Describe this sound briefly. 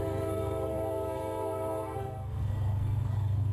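Air horn of an approaching CSX diesel locomotive leading a slug set, sounding for the grade crossing.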